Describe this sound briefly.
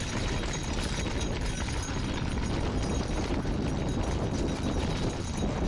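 Wind rushing and buffeting the camera microphone while a gravel bike rides down a rocky dirt fire road, its tyres crunching and the bike rattling over loose stones.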